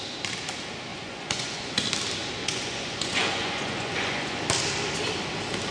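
Basketball bouncing on a gym floor during play, a series of sharp, irregular bounces over the steady din of the gym.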